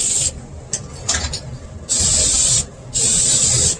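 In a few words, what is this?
spray can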